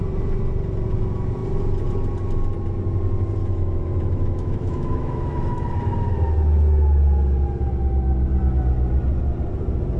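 Diesel engine of a military heavy equipment transporter (HET) truck running on the move. A whine falls slowly in pitch over the middle few seconds, and a deeper engine note swells about six and a half seconds in.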